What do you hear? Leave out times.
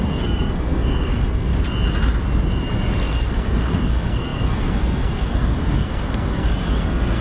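Wind buffeting the microphone over river water, with splashing as a cast net is hauled dripping out of the water, gathered and thrown back in.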